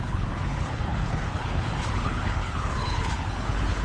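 Steady low rumble of motor traffic, with a faint tone that rises and then falls once in the second half.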